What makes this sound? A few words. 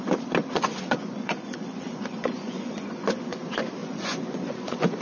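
plastic trim panel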